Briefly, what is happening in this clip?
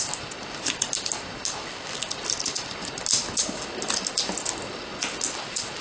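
Small plastic packet being handled and picked at by hand: faint, irregular clicks and crinkles of plastic.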